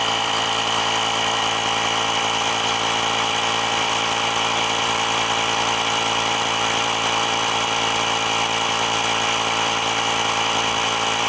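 Honda's 12 V tyre-inflator compressor from the Freed+ puncture repair kit running loud and steady, pumping air into a front tyre.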